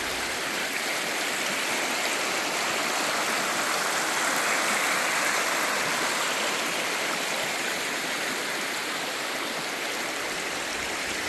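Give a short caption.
Shallow rocky stream running over stones and gravel: a steady rushing, babbling water sound that swells gently now and then.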